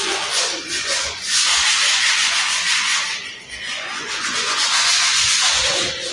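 Chalk rubbing on a chalkboard in many quick, repeated strokes as an area of the map is shaded in. The strokes come in two long spells with a brief break about three and a half seconds in.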